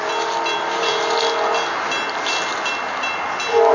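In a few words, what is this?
train horn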